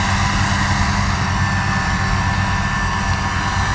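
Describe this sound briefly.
A steady mechanical hum from a motor or engine running continuously, with several held whining tones above the low drone.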